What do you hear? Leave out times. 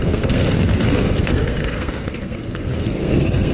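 Wind buffeting the microphone over the steady rumble and rattle of a mountain bike's tyres and frame on a fast descent of a rough dirt trail.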